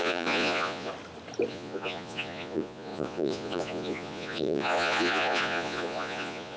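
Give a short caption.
Water splashing and sloshing in two bursts.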